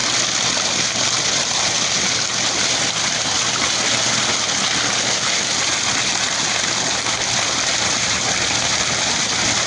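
Tubewell water gushing steadily out of a discharge pipe and splashing onto the ground below.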